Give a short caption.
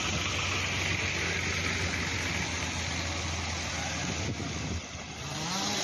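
A motor vehicle engine running steadily with a low hum, over a constant hiss of street noise.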